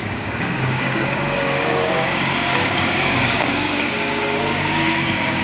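Toyota 2.5-tonne LPG forklift's engine running steadily as the forklift drives, a steady hum with a faint whine over it.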